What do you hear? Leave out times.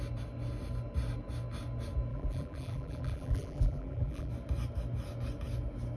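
Wooden graphite pencil scratching on paper in short, irregular strokes, over a low steady hum.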